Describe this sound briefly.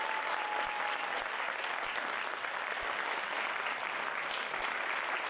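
Audience applauding steadily: a long, even round of clapping from a full hall.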